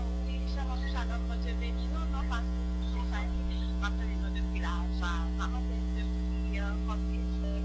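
Loud, steady electrical mains hum with its buzzing overtones on the broadcast audio line, with faint, intermittent voices underneath.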